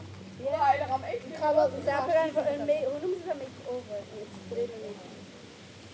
Leuven, Belgique - Young people in the park
In a quiet park, wind in the sycamores and some young people discussing.
13 October 2018, 16:05